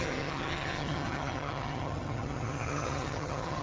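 A motor vehicle's engine running as it passes close by on the road. It is loudest near the start and then eases off.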